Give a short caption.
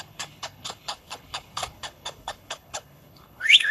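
Indian ringneck parakeet calling: three quick rising whistles.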